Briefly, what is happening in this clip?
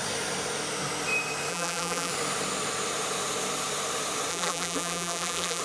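CNC nesting router running: a steady whine and rushing noise, with high-pitched tones that slowly slide up and down now and then.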